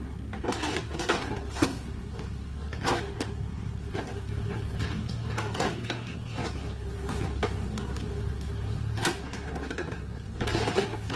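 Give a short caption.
Hitachi EX30 mini excavator's diesel engine running steadily while it digs, with frequent irregular sharp metallic clanks and knocks from the bucket and its linkage striking dirt and stones.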